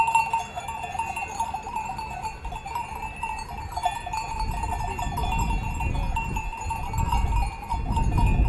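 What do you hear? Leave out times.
Many small livestock bells clanking continuously, as from a herd of goats or sheep on the move.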